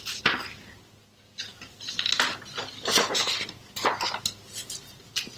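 Paper sheets and cards being handled and shuffled: rustling with light clatter in several short bursts.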